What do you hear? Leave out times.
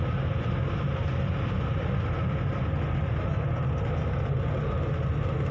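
A river ferry's engines running under way with a steady low drone, heard from the passenger deck.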